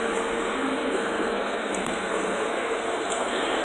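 Steady hum and hiss of room ventilation, broken by one sharp click about two seconds in and a fainter click about a second later.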